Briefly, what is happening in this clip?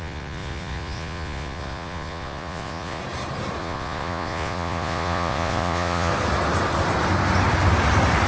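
Loaded freight tank cars rolling past on jointed track: a steady rumble of steel wheels on rail with clatter.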